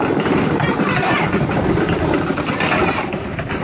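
Car rooftop tent being unfolded by hand: handling noise from the tent's canvas and fold-out base, with a sharp click just under a second in and rustling scrapes about a second and three seconds in.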